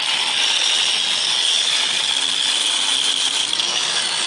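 Angle grinder with a metal cut-off wheel running steadily while cutting into the steel shell of a concrete-filled support column, a loud, even, high-pitched grinding whine.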